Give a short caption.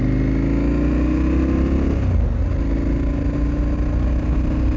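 KTM 1290 Super Adventure R's V-twin through its Akrapovič slip-on exhaust, pulling away hard and rising in pitch.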